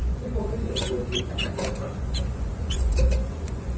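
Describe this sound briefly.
Pet canaries giving faint, scattered short high chirps and ticks in their cage.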